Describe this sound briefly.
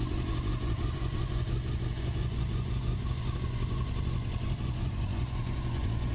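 Honda CBR900RR Fireblade's inline-four engine idling steadily, with no revving.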